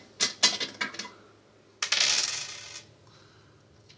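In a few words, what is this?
metal hardware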